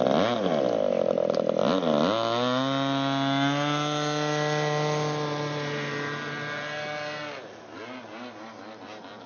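Radio-controlled scale biplane's engine running. Its pitch dips and recovers a few times, then it holds a steady, slowly rising note at takeoff power as the plane climbs away. The sound drops off and wavers more faintly in the last two seconds as the plane gets farther off.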